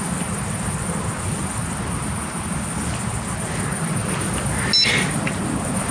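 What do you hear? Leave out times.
Crickets chirring steadily in the night air.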